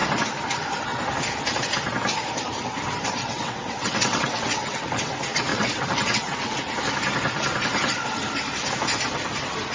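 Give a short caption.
Space Mountain roller coaster train running along its track, a steady rumble full of rapid clicks and clatter, with a faint steady hum underneath.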